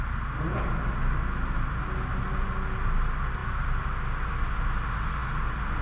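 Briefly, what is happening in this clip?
Maserati GranTurismo S V8 exhaust in a road tunnel, over steady low road rumble.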